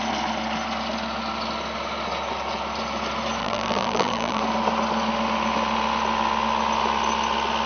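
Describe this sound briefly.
Ransomes CT465 compact tractor engine running steadily while it drives a PTO rotary tiller that churns through turf and soil.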